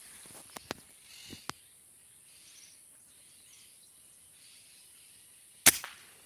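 A single sharp crack of an air rifle shot about six seconds in, the loudest sound, with a short ring after it. A few lighter clicks come earlier, over a steady high-pitched insect buzz.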